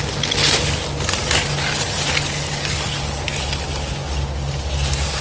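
Leaves and twigs of an orange tree rustling as a hand pushes through the branches, with light scattered clicks, over a steady low hum.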